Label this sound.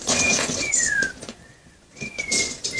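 whistling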